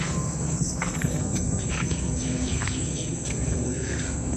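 Steady high-pitched buzz of an insect chorus, crickets among them, with scattered footsteps on loose gravel and a few faint short chirps.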